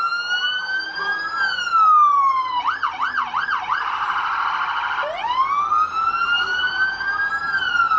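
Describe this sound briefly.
Several fire truck sirens sounding at once as the trucks pass, overlapping long rising-and-falling wails with stretches of rapid yelping warble.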